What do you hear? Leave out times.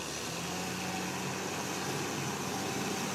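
John Deere skidder's diesel engine running as the machine drives up and passes close by, growing steadily louder.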